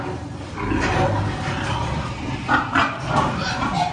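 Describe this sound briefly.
A barn full of sows calling together, a loud continuous din of pig grunts and cries.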